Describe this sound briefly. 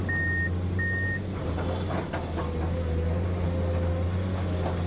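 Komatsu PC210 excavator's diesel engine running steadily under working load, with a steady whine and occasional clanks of the working gear.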